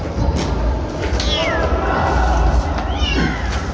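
A young kitten mewing twice, about a second and a half apart: two high, thin calls that each fall in pitch.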